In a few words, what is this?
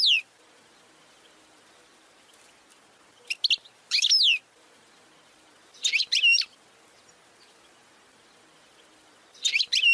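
songbird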